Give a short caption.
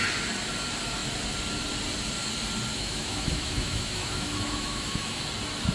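A PVC pipe extrusion line running: a steady mechanical drone and hiss.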